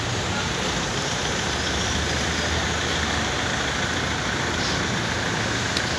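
Steady road traffic noise: a constant low engine rumble under an even hiss, without distinct events.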